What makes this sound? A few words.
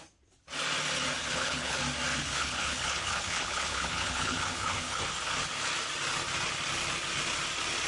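power tool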